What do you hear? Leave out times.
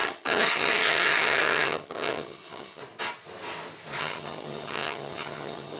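Davit hoist line being hauled by hand through the clutch on the catamaran's davit post to lift the dinghy: a long rasp of rope running through.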